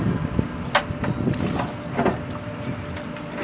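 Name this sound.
metal clang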